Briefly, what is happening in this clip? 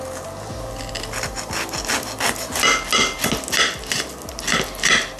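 Knife and fork cutting through a fried cabbage roll's crisp breadcrumb crust.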